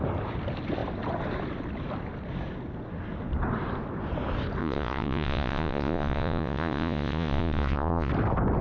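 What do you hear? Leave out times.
Sea water sloshing and splashing around a camera held at the water's surface while a bodyboarder paddles, with wind buffeting the microphone.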